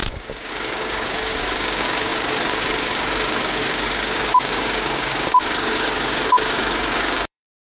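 Opening of an old stock film clip's soundtrack: a loud thump, then a steady hiss with a faint hum, broken by three short high beeps one second apart, cutting off abruptly near the end.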